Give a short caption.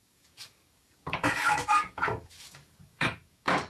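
Hammer driving nails into pallet-wood slats.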